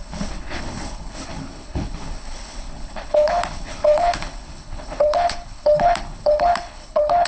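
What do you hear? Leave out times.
Staircase treads creaking under footsteps going down the stairs.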